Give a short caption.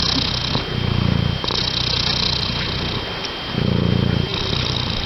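A tabby cat purring softly.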